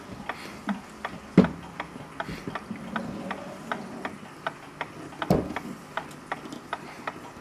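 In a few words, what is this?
wall clock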